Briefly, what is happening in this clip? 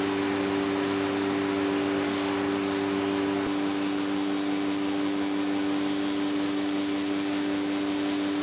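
Vacuum cleaner running steadily, a rush of air under a constant pitched motor hum.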